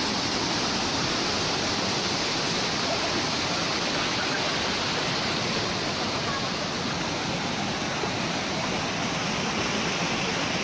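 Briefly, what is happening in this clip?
Water of a waterfall cascading over shallow rock steps: a loud, steady rushing noise.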